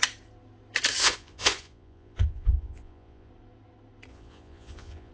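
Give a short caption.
Milwaukee M18 cordless crown stapler firing staples into a wooden board: about half a dozen sharp shots, often in quick pairs. The recharged gas spring at 110 psi is still a little short of pressure, so the staples are left standing slightly proud.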